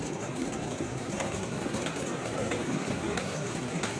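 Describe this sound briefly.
Steady mechanical running noise of machinery, with many light clicks and ticks scattered through it.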